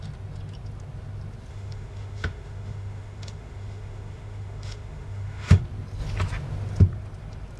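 Light clicks and knocks of a disassembled wiper motor's metal parts and hand tools being handled on a workbench. Two sharper knocks come about five and a half and six and a half seconds in, over a steady low hum.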